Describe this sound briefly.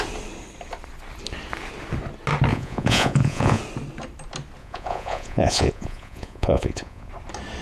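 Hand-held round file rasping back and forth in a tight metal pin hole in the tank's suspension, in rapid strokes, enlarging the bore so the pin goes through loose.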